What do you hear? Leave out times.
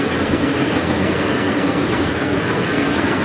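Freight train of hopper cars rolling past at close range, a steady, even rolling noise of steel wheels on rail.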